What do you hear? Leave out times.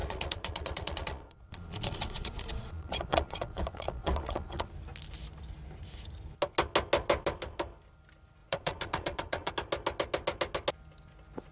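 Fast, even clicking of a ratchet wrench tightening bolts, mixed with the clatter of hand tools and steel parts on the cast-aluminium mortiser stand, broken by two short pauses.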